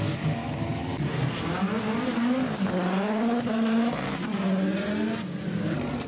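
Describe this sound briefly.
Rally cars' engines driven hard, the pitch rising and falling again and again as they rev through gear changes, with some tyre squeal on the wet tarmac.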